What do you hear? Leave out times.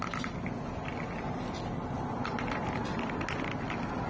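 Plastic toy and packaging being handled.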